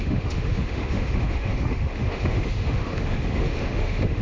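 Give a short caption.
Wind rushing on the microphone and the tyres and frame of a 2021 Giant Trance X 29 full-suspension mountain bike rumbling and rattling over a dirt singletrack at speed.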